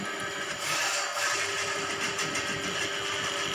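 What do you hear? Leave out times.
Electric drain-cleaning machine running steadily, turning its spiral steel cable down a drain clogged with grease. There is a steady motor hum and whine.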